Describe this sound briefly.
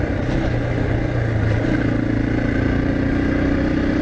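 Yamaha TT-R 230's air-cooled single-cylinder four-stroke engine running while the bike is ridden, heard from the saddle. Its pitch rises and falls over and over with throttle and gear changes.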